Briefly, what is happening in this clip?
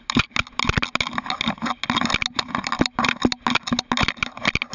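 Handling noise from a GoPro HERO2 camera strapped to a running dog: constant irregular knocking, scraping and rattling as the camera jolts and rubs with the dog's movements.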